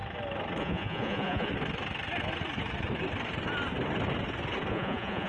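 Men's voices calling out over a steady, dense outdoor rumble of noise while a team of workers hauls on a rope.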